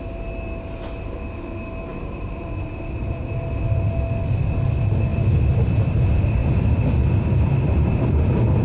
interior train subway underground metro leaves covered station and departs overground
leaving, departing, travel, station, departs, tunnel, underground, light-rail, field-recording, train, subway, travelling, interior, leaves, metro